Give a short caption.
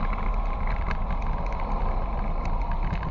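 Wind rushing over the microphone of a bicycle-mounted camera on a fast downhill ride, a steady rumble mixed with tyre noise on the asphalt and scattered sharp clicks and rattles.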